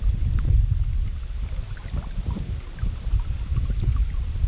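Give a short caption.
Wind buffeting the microphone in a low, uneven rumble, with small splashes and trickles of creek water.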